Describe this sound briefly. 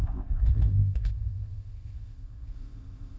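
Clicks and key handling in a car's cabin.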